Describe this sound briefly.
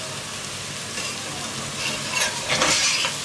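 Metal spoon stirring and scraping in a stainless steel pot of onion, garlic and pennyroyal frying with paprika just stirred in, over a steady sizzle.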